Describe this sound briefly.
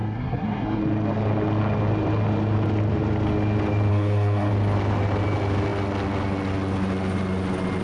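Leonardo AW139 twin-turbine helicopter climbing after take-off, its rotor beat and turbine whine running steadily.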